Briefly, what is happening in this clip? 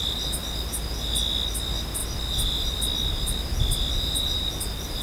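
Crickets calling in a steady chorus.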